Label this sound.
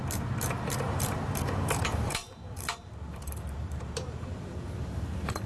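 ratchet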